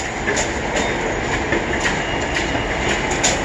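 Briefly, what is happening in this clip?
Steady rumbling noise inside a tower crane cab, with irregular light clicks and rattles.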